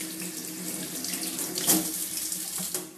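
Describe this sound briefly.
Kitchen mixer tap running into a stainless steel sink while soapy hands are rinsed under the stream, water splashing off the hands.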